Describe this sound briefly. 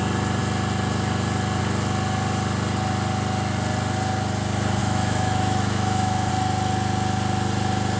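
LEEGA portable generator's engine running steadily at constant speed, loaded by glowing heating coils.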